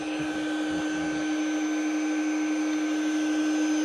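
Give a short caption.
A small electric motor or fan whining steadily at a constant pitch, over a hiss.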